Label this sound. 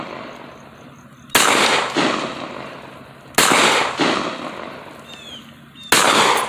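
gunshot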